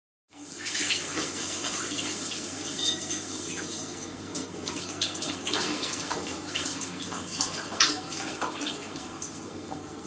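Water running and dripping at a kitchen sink during washing up, with many small splashes and knocks; it starts suddenly about half a second in.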